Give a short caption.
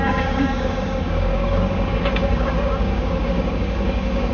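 JCB 3DX backhoe loader's diesel engine running steadily as the backhoe arm digs and swings.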